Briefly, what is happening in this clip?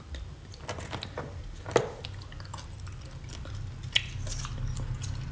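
Close-miked chewing and wet mouth sounds of a person eating sauce-coated whelks, broken by scattered sharp clicks of a metal pick against the shells.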